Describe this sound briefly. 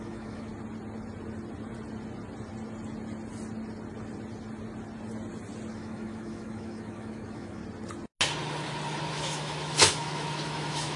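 Steady kitchen hum, with a few scattered knocks on a cutting board after the cut.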